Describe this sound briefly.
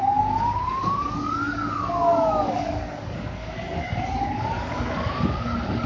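A siren wailing.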